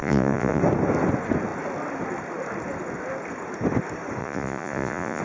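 Wind buffeting the camera's microphone in uneven gusts, strongest between about half a second and one and a half seconds in.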